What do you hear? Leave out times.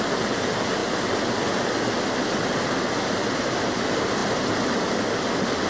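Mountain stream rushing over boulders: a steady, even sound of fast-flowing water.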